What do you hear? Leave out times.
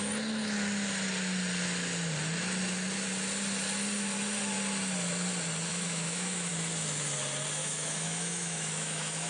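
Turbocharged diesel engine of an International Harvester pulling tractor running hard at high revs under full load, with a high turbo whistle above the engine note. The pitch wavers as it pulls.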